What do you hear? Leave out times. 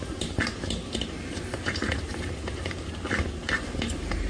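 Small spatula scraping and tapping inside a sieve, pressing onion through it: a string of irregular soft clicks and scrapes.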